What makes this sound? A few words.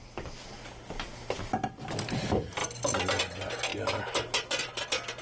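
microwave turntable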